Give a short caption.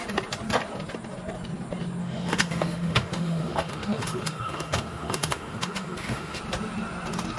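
Light clicks and rustling of wires being handled and tugged inside an open metal amplifier chassis.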